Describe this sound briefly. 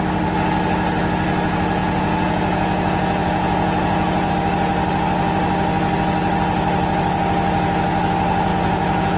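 Engine-room machinery running steadily: a constant engine drone with several steady humming tones that never change in speed. The engine being repaired is not the source; its gearbox oil cooler is off and in the men's hands.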